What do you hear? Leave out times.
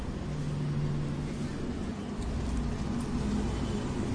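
Road traffic with a motor vehicle engine running.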